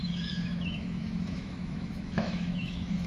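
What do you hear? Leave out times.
Small birds chirping on and off over a steady low hum.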